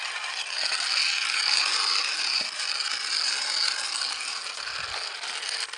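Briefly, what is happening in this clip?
Small plastic toy dump truck pushed by hand over dirt and stones, its wheels and plastic gears making a steady whirring, clicking rattle.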